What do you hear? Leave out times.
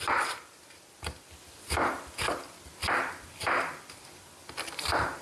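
Kitchen knife cutting a tomato on a wooden cutting board, each cut ending in a knock of the blade on the board.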